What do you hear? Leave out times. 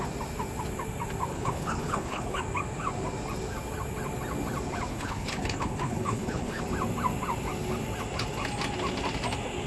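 A bird chirping.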